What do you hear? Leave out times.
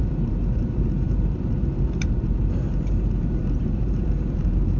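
Steady low cabin roar of an Airbus A320-216 in descent, its CFM56 engines and the airflow heard from a window seat over the wing.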